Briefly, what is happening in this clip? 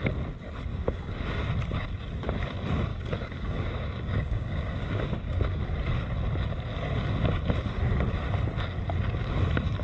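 Sea kayak being paddled on open water: water lapping and splashing with the paddle strokes, under steady wind noise on the microphone.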